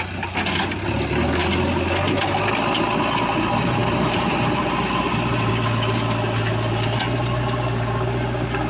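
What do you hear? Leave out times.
JCB backhoe loader's diesel engine working under load.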